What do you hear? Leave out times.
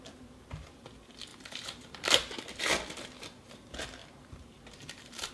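Foil wrappers of Panini baseball card packs crinkling and tearing as the packs are ripped open by hand, in irregular bursts with short lulls between.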